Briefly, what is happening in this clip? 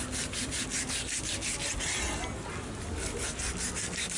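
Cleaver sawing slices off a cooked cow udder on a wooden chopping block.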